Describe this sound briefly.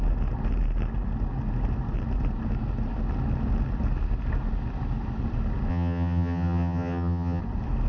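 Steady rolling rumble and wind noise of a small vehicle riding along an asphalt cycle path at about 35 km/h, with a constant mechanical hum.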